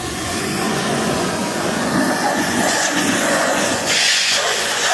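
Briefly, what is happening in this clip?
High-pressure washer wand blasting hot water and detergent against a semi tractor's cab side and steps.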